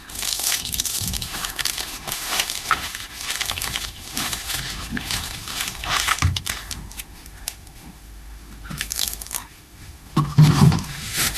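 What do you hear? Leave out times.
A hand mixing cauliflower florets into a wet flour batter in a plastic bowl: irregular wet, crunchy mixing sounds that come and go in stretches.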